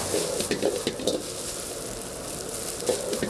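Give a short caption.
Egg fried rice sizzling as it is stir-fried in a wok.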